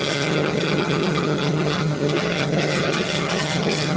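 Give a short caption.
Ducati Panigale 899's Superquadro V-twin engine running hard on the stand and being revved over and over, its exhaust loud throughout.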